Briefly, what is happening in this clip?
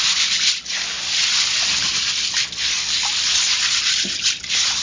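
Water spraying from a hose into a large stainless steel bowl of red adzuki beans to wash them.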